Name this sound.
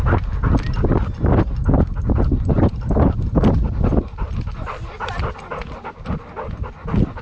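dog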